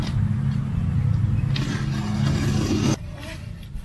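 A steady low engine hum, like a motor vehicle idling, that cuts off abruptly about three seconds in, with a few light scrapes over it.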